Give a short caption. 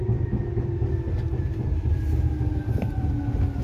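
Seibu 2000 series electric train running, heard from inside the car: a steady low rumble with traction motor and gear whine that falls slowly in pitch as the train slows.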